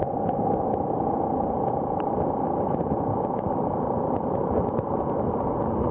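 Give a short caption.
Steady, muffled rushing and rumbling of shallow seawater, picked up by a camera submerged under water.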